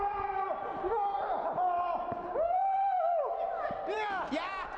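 Two people screaming with joy: long held screams, breaking into short rising-and-falling whoops in the last two seconds.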